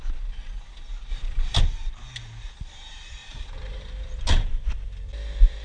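Scania tanker truck's engine running with a steady low rumble, with two sharp knocks about one and a half and four and a half seconds in and a steady hum joining about three and a half seconds in.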